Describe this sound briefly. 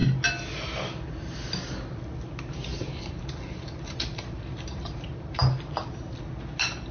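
Forks clinking and scraping against ceramic bowls of noodles, with a few short slurps.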